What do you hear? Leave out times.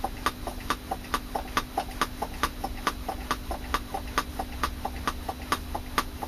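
Hand-squeezed brake bleed vacuum pump being worked steadily to draw a vacuum on a jar.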